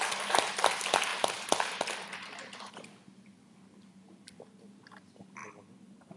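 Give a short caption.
Clip-on lapel microphone rustling and knocking as it is handled.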